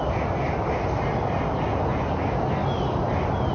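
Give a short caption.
Birds chirping over and over in short, quick downward notes, above a steady low outdoor background noise.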